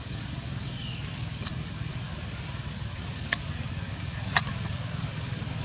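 Outdoor ambience: a steady low rumble with short, high, rising chirps about once a second and three sharp clicks.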